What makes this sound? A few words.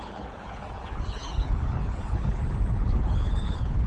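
birds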